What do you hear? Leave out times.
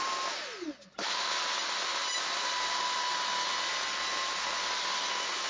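Makita RTC0700C compact router running with a steady high whine while routing a recess in an OSB worktop.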